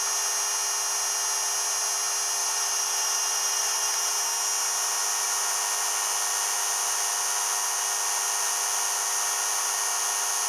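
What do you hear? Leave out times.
Steady high-pitched whine of the Regenerative Acceleration Generator's motor-driven spinning rotor, made of several steady tones.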